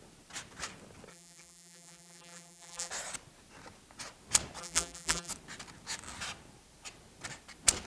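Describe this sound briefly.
Hands handling and pressing EPS foam trim pieces against a foam wall: scattered light clicks and taps.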